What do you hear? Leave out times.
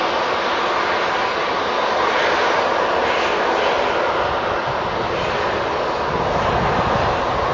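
Embraer E190-E2 jet engines (Pratt & Whitney PW1900G geared turbofans) running.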